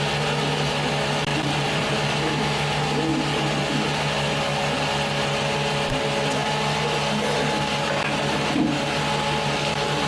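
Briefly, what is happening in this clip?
Film projector running.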